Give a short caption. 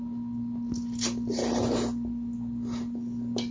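Janchi-guksu, thin wheat noodles in broth, slurped from a bowl in a few short noisy slurps.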